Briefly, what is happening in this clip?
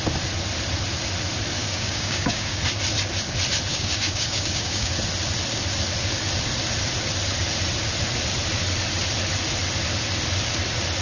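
Minced pork and onion sizzling in a steel wok while a spatula stirs them, with a few sharp clicks of the spatula against the wok, over a steady low hum.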